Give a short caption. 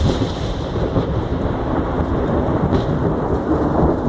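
Thunder from a lightning strike over steady rain.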